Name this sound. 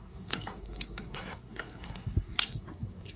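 plastic bricks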